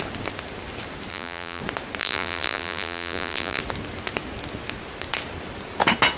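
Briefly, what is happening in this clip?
Campfire crackling faintly: scattered, irregular sharp pops and snaps from the burning wood.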